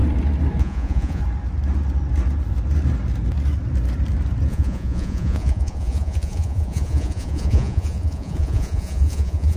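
Steady low rumble of an Amtrak passenger train in motion, heard from inside the coach.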